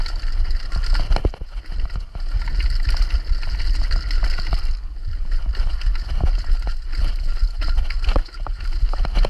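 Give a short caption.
Mountain bike descending a rocky downhill course at speed: wind buffeting the microphone as a steady low rumble, with tyres rolling over rock and dirt and frequent sharp knocks and rattles as the bike hits rocks.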